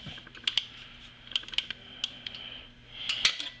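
Wrench and socket clicking and clinking on metal in short irregular bursts as the swingarm pivot locknut is turned down a little at a time, the loudest cluster of clicks near the end.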